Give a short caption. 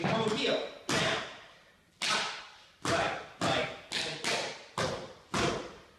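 Tap dance steps on a hardwood studio floor: an uneven run of sharp taps and heavier stomps, each ringing out in the large, echoing room.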